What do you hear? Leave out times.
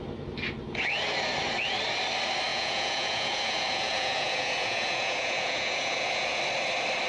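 Drill spinning a tube roller inside a boiler tube end, rolling the tube out to seal it into the tube sheet.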